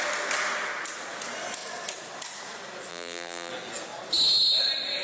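Referee's whistle, one short loud blast about four and a half seconds in, restarting the wrestling bout. Before it, indistinct voices echo in a large gym.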